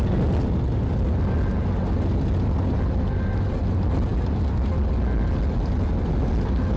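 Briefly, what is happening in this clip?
Steady, loud low rumble of a vehicle driving at speed along the road: road and wind noise.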